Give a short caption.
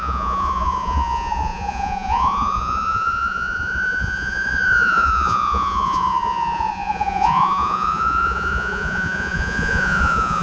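Fire truck siren on a slow wail: each cycle jumps up quickly.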